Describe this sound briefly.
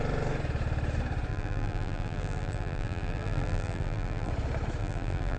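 Bajaj Pulsar RS200's single-cylinder engine running as the motorcycle is ridden over a rough, stony off-road track.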